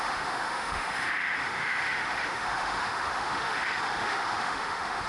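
Steady rush of wind over a Sony HDR-AS30V action camera's microphone on a bicycle moving at about 41 km/h, mixed with the hum of the tyres on the asphalt road.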